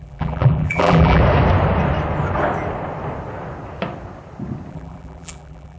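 A sharp crack and then a heavy explosion boom at a tank in a built-up street, trailing off in a long rolling rumble. A smaller single crack comes a few seconds later.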